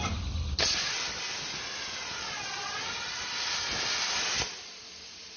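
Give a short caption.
CNC plasma cutter's torch cutting a steel tube on a stepper-driven rotary axis.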